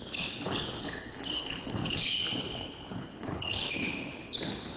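Sneakers squeaking on a hardwood basketball court, many short high squeaks, with a basketball bouncing and thuds of footfalls during a half-court drill.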